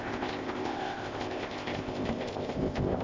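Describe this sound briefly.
Roller coaster train being hauled up a chain lift hill: a steady mechanical rattle with rapid clacking.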